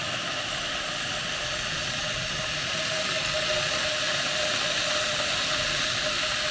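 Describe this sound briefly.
Two canister gas stoves, a Jetboil Zip and a Kombat Cyclone, burning side by side under pots of water: a steady, even burner hiss.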